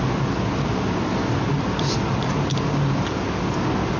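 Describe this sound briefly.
Scattered light clicks and ticks of small repair tools and fingers handling the opened iPhone 5's internal parts, over a steady low background hum.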